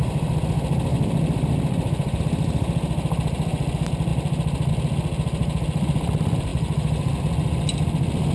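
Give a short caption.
Go-kart engines running close by: a steady drone while the karts idle and creep in the pit lane.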